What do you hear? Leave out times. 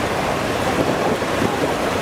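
Surf washing in over shallow water on a sandy beach, a steady rushing noise, with wind buffeting the microphone.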